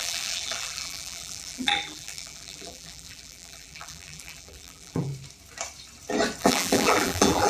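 Dried red chilli, crushed garlic and curry leaves dropped into hot oil and mustard seeds in a kadai: a loud sizzle that fades over several seconds as the tempering for rasam fries. From about six seconds in, a ladle stirs and scrapes the pan.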